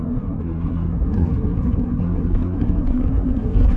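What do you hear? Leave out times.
BMW R1250RS's boxer-twin engine running on the road, picked up by a recorder inside the rear seat bag.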